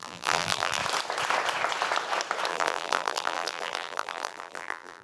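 Audience applauding, many hands clapping; the applause builds within the first half second and dies away near the end.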